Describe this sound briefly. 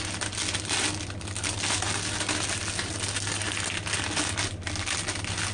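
Small plastic snack sachet crinkling irregularly as it is handled and pulled open at its top edge by hand, over a low steady hum.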